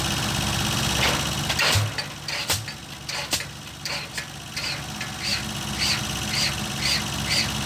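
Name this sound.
pile hammer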